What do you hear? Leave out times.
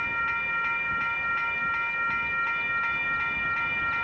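Grade-crossing warning bell ringing steadily and rapidly while the crossing signals are active.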